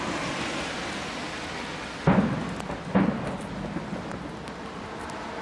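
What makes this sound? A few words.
fireworks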